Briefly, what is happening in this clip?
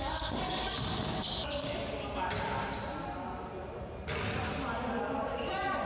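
Basketball being dribbled and bouncing on a hard court in a pickup game, repeated sharp thuds, with players' voices calling out over it.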